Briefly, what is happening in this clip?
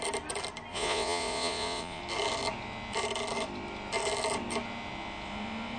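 Portable EDM broken-tap remover spark-eroding a broken drill bit in steel.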